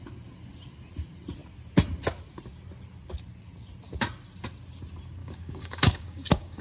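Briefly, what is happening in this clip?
Stunt scooter on concrete: a low rumble of its wheels rolling, broken by several sharp clacks as the deck and wheels slap down on the pavement.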